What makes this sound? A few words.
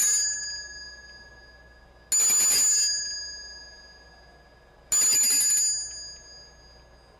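hand bell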